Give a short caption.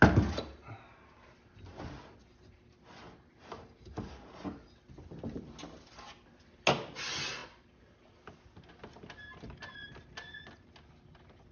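Irregular clunks, knocks and clinks of steel 4L60E transmission parts (clutch drums, plates and case) being handled and set down on a steel workbench, a few of them louder than the rest, with a faint steady hum underneath.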